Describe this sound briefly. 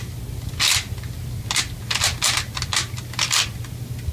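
Plastic 3x3x3 Rubik's cube turned at speed.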